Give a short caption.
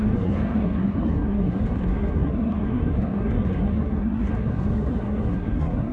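Twin turbofan engines of a British Airways Airbus A320-family airliner at takeoff thrust.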